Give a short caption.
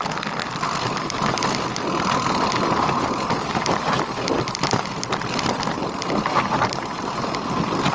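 Mountain bike rolling over a dirt and rocky trail, picked up by a bike- or helmet-mounted camera: tyres crunching over gravel and stones with frequent small knocks and rattles from the bike, under a steady rush of rolling noise.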